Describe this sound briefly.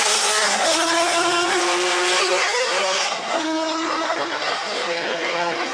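BMW M1 Procar's M88/1 straight-six racing engine at full throttle as the cars pass on track, its pitch climbing under acceleration and dropping at each gear change, several times over.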